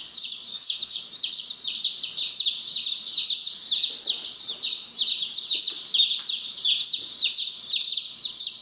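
A brood of Light Brahma chicks peeping nonstop, many high, short, downward-falling peeps overlapping.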